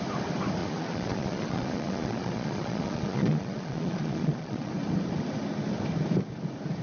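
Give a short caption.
The Beechcraft 58 Baron's twin piston engines drone steadily, heard from inside the cockpit.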